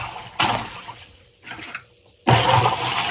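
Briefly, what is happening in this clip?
Ice water and floating ice chunks sloshing and swirling as a hand stirs them in a chest freezer.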